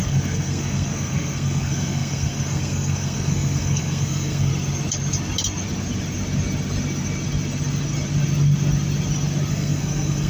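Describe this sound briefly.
Heavily loaded tractor-trailer running at highway speed on wet pavement: a steady low engine hum over tyre and road noise, with a couple of faint ticks.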